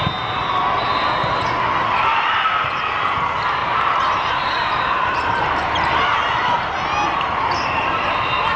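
Volleyball rally in a big reverberant sports hall: a steady din of many voices from the surrounding courts, with sneakers squeaking on the court and a few sharp smacks of the ball being played.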